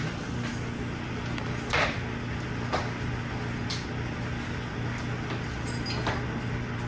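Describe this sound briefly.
Casablanca Lady Delta ceiling fan running, with a steady low motor hum and air noise. Scattered light clicks and clinks sound now and then.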